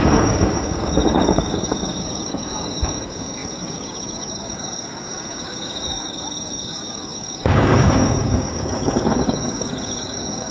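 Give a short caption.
Aerial firework shells bursting.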